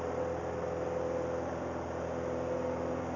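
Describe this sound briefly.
Cessna 185's air-cooled six-cylinder engine and propeller running steadily in flight, heard from inside the cabin as a constant hum with slight swells in level.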